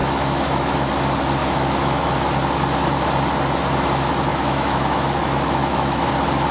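Front-deck ride-on mower's engine running steadily with the cutting blades spinning, while a garden hose feeds water into the deck's washing port to clean the underside of the deck.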